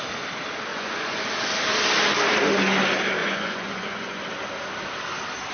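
Traffic running noise on a bridge: a steady rush of vehicles and tyres that swells as a vehicle passes close about two and a half seconds in, then settles back.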